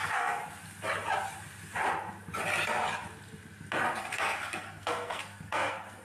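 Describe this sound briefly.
Marinated chicken livers sizzling in masala in a non-stick kadai.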